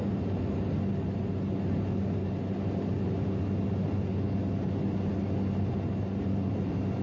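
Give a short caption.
Floatplane's piston or turbine engine and propeller running steadily in level flight, heard from inside the cabin as a loud, even drone with a constant low hum.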